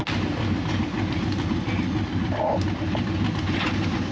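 An off-road vehicle's engine running, a low uneven rumble, with a sharp click about a quarter-second in where the sound changes.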